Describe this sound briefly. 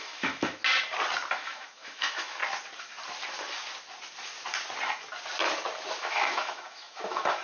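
Cardboard boxes and packaging being handled: irregular rustling, scraping and sharp knocks as LiPo battery packs are pulled out of their boxes and set down on a table.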